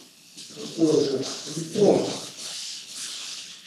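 A voice speaking briefly and indistinctly for about a second and a half, with faint chalk scratching on a blackboard.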